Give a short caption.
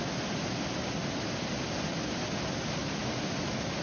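Fast mountain stream rushing over rocks: a loud, steady wash of whitewater.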